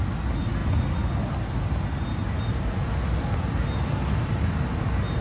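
Flames of a gas fire pit burning among rocks with a steady low rumble. There is a brief click right at the start.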